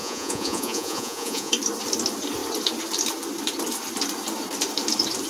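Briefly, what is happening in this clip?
Poha and potato cutlets deep-frying in hot oil in a kadai.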